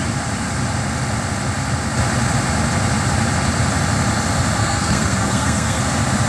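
Kobelco crawler excavator's diesel engine idling steadily while the machine stands parked.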